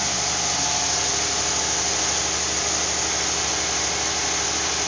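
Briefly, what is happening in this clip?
Biomass gasifier power plant machinery running steadily.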